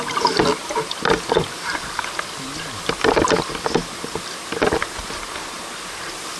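Muffled underwater sound picked up by a submerged camera: a faint hiss of water with scattered short clicks and knocks, a few in quick pairs, quieter in the last couple of seconds.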